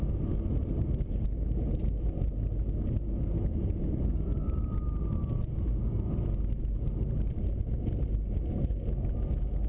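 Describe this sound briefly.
A 2003 Subaru Forester's flat-four engine and road noise heard from inside the cabin while driving, a steady low rumble. The engine pitch rises and falls several times as it accelerates and eases off.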